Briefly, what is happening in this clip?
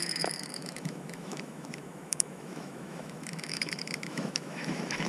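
Fishing reel on an ultralight trout rod.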